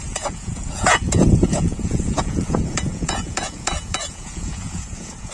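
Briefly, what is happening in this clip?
Metal spoon stirring diced onion and tomato in a metal pan over a campfire, clinking and scraping against the pan in short runs of sharp clicks, over a faint steady sizzle.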